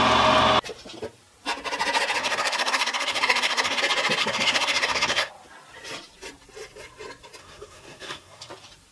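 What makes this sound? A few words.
bandsaw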